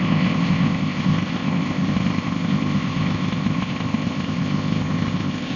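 Honda GP200 engine, a 196 cc four-stroke single-cylinder OHV petrol engine, running steadily at a constant speed with an even, fast firing pulse.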